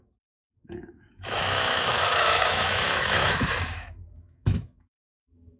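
Cordless reciprocating saw cutting through PVC pipe: a couple of short faint noises as the blade is set on the pipe, then the saw runs loudly for about two and a half seconds and dies away as the cut ends, with a sharp click just after.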